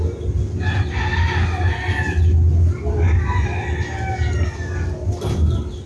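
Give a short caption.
Domestic fowl calling in the background.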